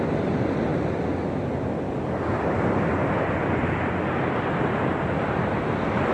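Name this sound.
ocean waves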